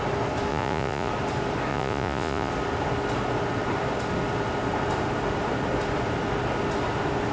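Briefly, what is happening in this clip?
Steady hum of ventilation on an underground metro platform.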